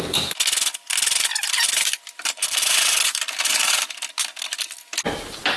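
A 10 mm socket ratchet clicking in quick runs broken by short pauses as the bolts of the hatch strut's lower bracket are backed out.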